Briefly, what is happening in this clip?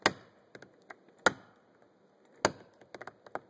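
Axe blows driving felling wedges into a large cedar's cut.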